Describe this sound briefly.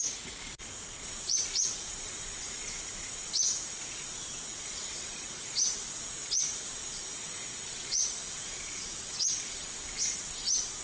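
Steady high insect hum in forest.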